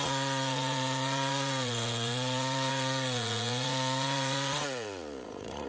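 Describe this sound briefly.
Two-stroke gasoline chainsaw running at full throttle while cutting through a tree limb.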